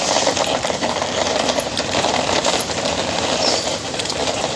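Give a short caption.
Small hard wheels of a kick scooter rolling over wet asphalt, a steady rumble with a constant rattle and scattered clicks.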